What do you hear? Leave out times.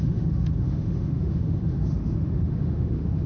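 Steady low rumble inside a jet airliner's cabin in cruise flight: the drone of its turbofan engines and the rush of air past the fuselage.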